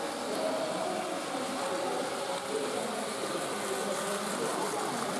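Steady whirring and rattling of battery-powered Plarail toy trains running on plastic track, over faint indistinct voices.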